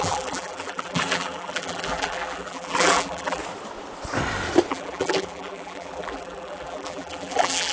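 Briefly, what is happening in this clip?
Gold Fox Mini sluice being emptied into a plastic bucket over running stream water, with scattered knocks and rattles as the sluice is tipped and its concentrate washed out.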